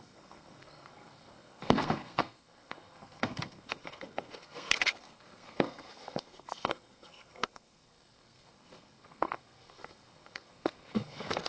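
Cardboard box knocking and scraping as a cat inside plays with a stick poked in through a hole in the box. The knocks and scrapes come irregularly, in several short clusters.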